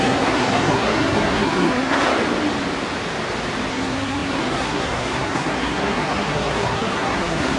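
Electric commuter train rolling away along the tracks: a steady rushing noise of wheels on rail that eases off slightly about two and a half seconds in.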